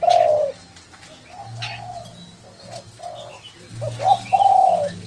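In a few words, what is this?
dove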